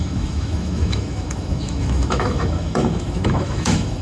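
A few light clicks and knocks as a TV power-supply circuit board is handled and set down on the metal chassis, the sharpest click just before the end.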